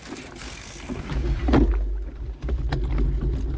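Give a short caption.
Mountain bike rolling along a dirt trail: a low rumble of tyre and wind noise, with scattered clicks and rattles.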